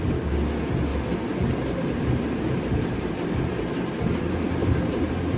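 Steady low rumbling noise, with a deeper hum that swells and fades every second or so.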